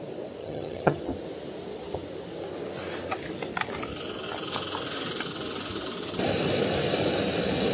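Gas camp stove being lit: a few igniter clicks, then a high hiss of gas, and about two-thirds of the way through the burner catches with a steady rushing flame.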